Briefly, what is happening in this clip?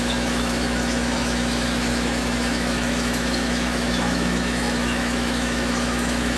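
Aquarium filtration running steadily: a low electric hum with faint trickling and bubbling water.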